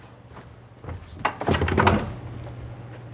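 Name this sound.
door knock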